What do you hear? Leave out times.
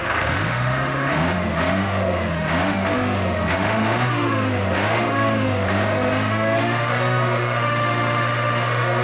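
Detroit Diesel engine being run up: a series of quick rev blips.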